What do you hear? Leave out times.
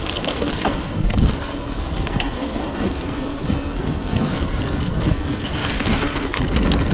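Specialized Rockhopper hardtail mountain bike ridden on a dirt trail: tyres rolling over the ground with scattered clicks and knocks from the bike, and wind on the microphone.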